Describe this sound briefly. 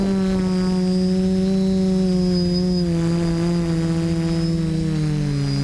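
Small quadcopter drone's electric motors and propellers whining steadily close to the microphone.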